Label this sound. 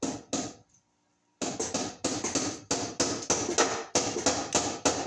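hammer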